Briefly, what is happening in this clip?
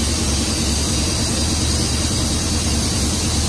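Yamaha TT-R230's air-cooled single-cylinder four-stroke engine running steadily at a constant speed on a chassis dynamometer, with a loud, even rushing noise over its low rumble.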